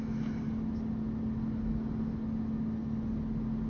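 Steady background hum: one constant low tone over a faint rumble, unchanging throughout, like a fan or electrical equipment running.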